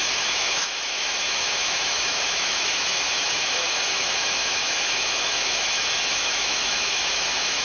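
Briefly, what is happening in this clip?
Aircraft engines heard from inside the cockpit in flight: a loud, steady roar with a faint high whine.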